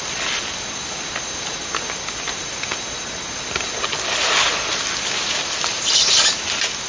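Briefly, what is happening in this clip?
Steady high-pitched insect drone in forest. A few short crinkles and rustles of plastic wrap being smoothed and stretched by hand break in now and then.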